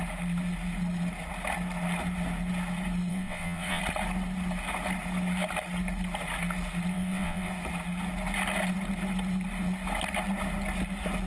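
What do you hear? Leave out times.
Chrysler Musketeer catamaran hull driving through choppy waves at speed: continuous rushing water with irregular splashes of spray, over a steady low drone.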